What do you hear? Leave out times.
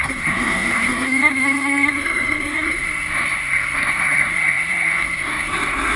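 Onboard sound of a Formula Jedi single-seater's motorcycle engine accelerating up through the gears. The pitch climbs and drops back at each upshift.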